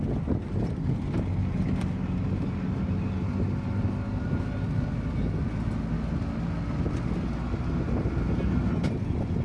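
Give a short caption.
Steady engine drone: a low hum with a fainter higher whine over it, and a few light clicks.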